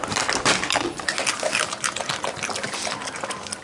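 Wet eating sounds of people biting, sucking and licking chocolate-coated ice cream bars: irregular small clicks, smacks and slurps.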